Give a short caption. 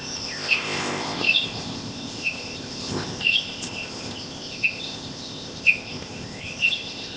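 Birds singing in short, scattered chirps over a quiet outdoor background.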